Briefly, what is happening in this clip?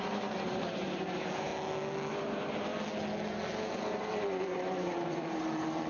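A pack of dirt-track racing cars running hard, several engine notes overlapping and rising and falling in pitch.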